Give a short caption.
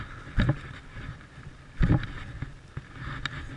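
A spinning reel being cranked to retrieve line, with a faint steady whirr and a few sharp handling knocks on the rod and camera.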